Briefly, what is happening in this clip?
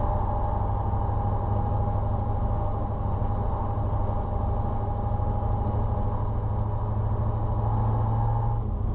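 Ural logging truck's YaMZ-238 V8 diesel running steadily while driving, heard close up from the hood.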